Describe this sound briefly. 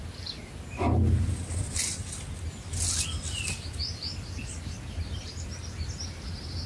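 Birds chirping with many short, high notes.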